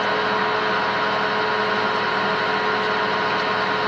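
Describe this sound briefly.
Metal lathe running while a cobalt drill bit, fed from the tailstock, drills through a steel workpiece.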